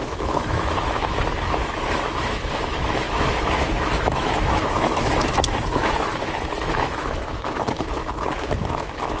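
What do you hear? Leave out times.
A fat bike on 26x4.8 Maxxis Colossus tyres rolling over a rocky gravel trail, with wind buffeting the microphone. Knocks and rattles come as the bike goes over stones.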